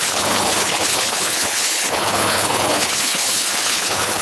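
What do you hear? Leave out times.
Gyroplane in flight: a steady engine and rotor drone under heavy wind rush on the microphone.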